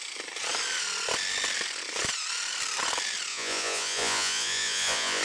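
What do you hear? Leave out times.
Handheld electric drill turning a paddle mixer through a stiff flour-and-egg dough mix, its motor whine rising and falling as the speed and load change.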